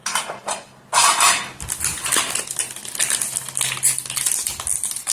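Hands tearing open a wrapped Topps Match Attax booster pack, a dense irregular crinkling and tearing of the wrapper. A few light clicks come just before it, about a second in.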